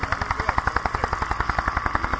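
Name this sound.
machine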